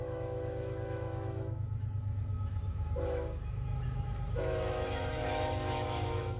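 Freight diesel locomotive's multi-note air horn sounding a long blast, a short blast and another long blast, the closing part of the long-long-short-long grade-crossing warning. Under it is the steady low rumble of the approaching train.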